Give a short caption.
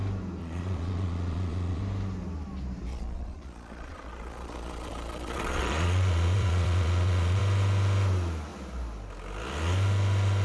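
VW Golf 5's 2.0 TDI (BKD) four-cylinder turbodiesel running and being revved.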